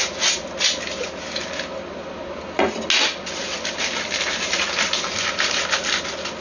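Crackling, rustling handling noise as something is scrunched up between the hands, full of small irregular ticks, with two sharp knocks close together about two and a half seconds in.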